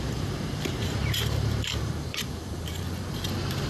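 Small curved metal hand tool scraping and stirring through crumbly potting soil in a clay pot, with three short scratchy scrapes in the middle.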